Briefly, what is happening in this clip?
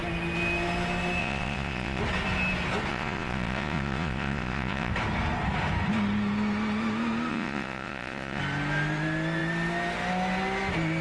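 Porsche 997 GT3 Cup's flat-six racing engine, heard from inside the cockpit at race pace.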